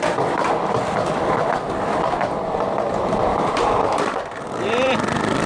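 Skateboard wheels rolling on concrete, with repeated sharp clicks as they cross joints and cracks in the pavement. Near the end there is a brief gliding tone.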